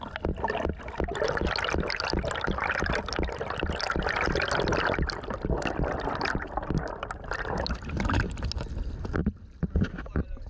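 Underwater camera audio of a diver swimming: a hazy wash of water noise with a run of sharp clicks, about three a second, that thin out and quieten about nine and a half seconds in.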